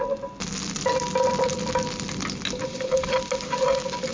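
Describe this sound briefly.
Minced garlic and dried pepperoncino sizzling in olive oil and butter in a frying pan, stirred with metal chopsticks that clink and make the pan ring.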